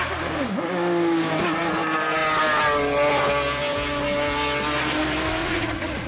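Ferrari GT race car engine working through a hairpin: the note drops sharply as it shifts down under a second in, then climbs as the car accelerates out, loudest a couple of seconds later. It grows fainter as the car pulls away up the hill.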